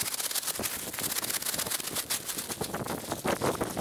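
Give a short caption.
Crackling rustle of a plastic bag of de-icing salt being shaken out, with salt granules pattering onto an icy sidewalk.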